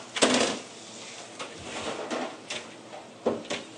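Dehydrator trays being handled and set out on a worktable: a louder brushing scrape about half a second in, then scattered light clicks and taps.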